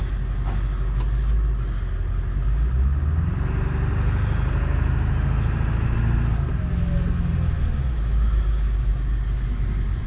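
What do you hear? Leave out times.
Car engine and road rumble heard from inside the cabin while driving.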